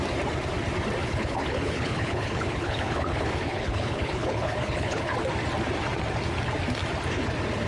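Swollen, fast-flowing muddy river rushing steadily past the bank, its current running strong after days of rain.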